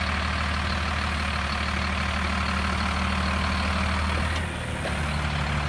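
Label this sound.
diesel truck engine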